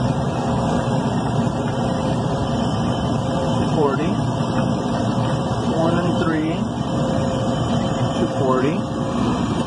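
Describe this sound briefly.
Steady mechanical hum with a few fixed tones, from running refrigeration equipment on the site.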